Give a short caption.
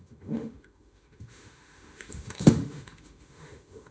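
A cloth rubbing over a cardboard box in short wiping strokes, with small knocks and bumps as the box is handled.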